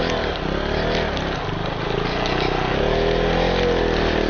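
Motorcycle engine revving up and down several times in quick succession, then holding steadier revs for the last second or two.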